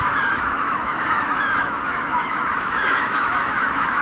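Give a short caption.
A large roosting flock of greater white-fronted geese calling together on the water: a dense, unbroken chorus of many overlapping honks.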